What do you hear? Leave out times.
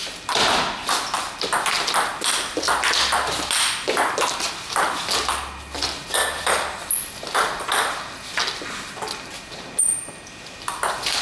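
Table tennis rally: the ball clicking back and forth off the table and the bats in a quick, even rhythm.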